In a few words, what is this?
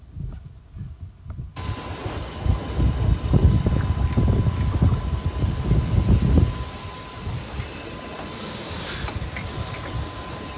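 wind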